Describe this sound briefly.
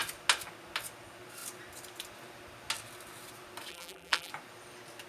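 About a dozen light, sharp clicks and taps, irregularly spaced, from handling the small tool, the plastic cup of grout paste and the phone while the paste is worked into the gap between sink and wall tiles.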